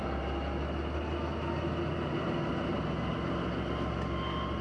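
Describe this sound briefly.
Locomotive running along the track, heard at its open cab window: a steady rumble of running gear and motor with rushing wind and a constant hum.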